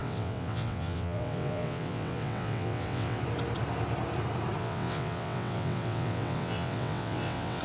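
Small metallic clicks and light rattles of crimped wire lugs and screw-terminal hardware being handled and fitted, scattered irregularly, over a steady low hum.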